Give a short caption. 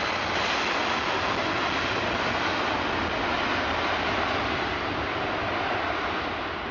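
Boeing 747-400 freighter's four jet engines spooling up to takeoff thrust.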